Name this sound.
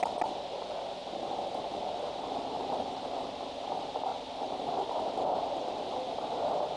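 paintball gun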